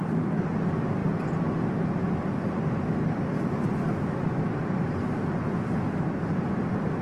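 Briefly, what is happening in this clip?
Steady road and engine noise of a car at highway speed, heard from inside the cabin.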